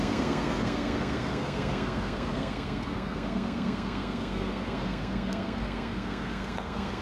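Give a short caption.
Mercedes-Benz tipper truck's diesel engine running under load while its hydraulic tipper body lifts to tip asphalt.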